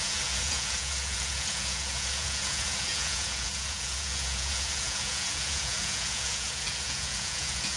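Tofu and fish frying in oil in a nonstick wok: a steady sizzle, over a steady low hum.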